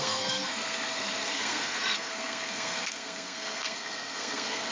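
Electric power-tool motor running with a steady whine, with two sharp knocks about three and four seconds in.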